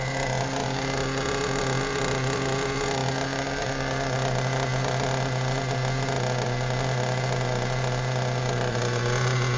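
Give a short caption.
Traxxas Nitro 4-Tec RC car's nitro engine running on its first start.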